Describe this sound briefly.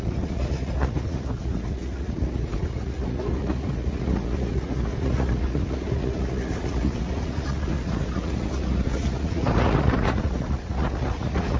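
Passenger train running at speed.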